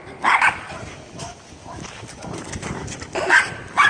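Portuguese Podengo Pequeno puppy barking in short, sharp barks: one about half a second in, then two more a little after three and a half seconds, with a quieter gap between.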